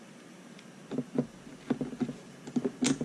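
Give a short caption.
A screwdriver driving screws into the plastic back case of a Turnigy TGY-i6 radio transmitter as it is put back together.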